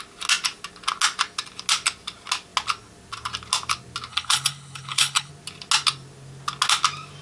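Hard plastic whack-a-mole push-pop fidget toy clicking as its buttons are pressed one after another, about a dozen sharp clicks roughly a second apart, with a short pause near the middle.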